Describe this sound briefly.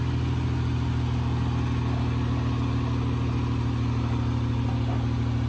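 A Komatsu D20A bulldozer's diesel engine runs steadily at working speed.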